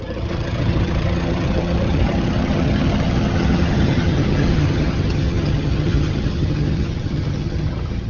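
Big lorry's diesel engine running with a low, steady rumble that fades away over the last few seconds.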